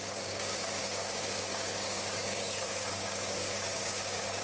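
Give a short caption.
Steady industrial machine noise from a running transfer machine and its Fanuc six-axis loading robot.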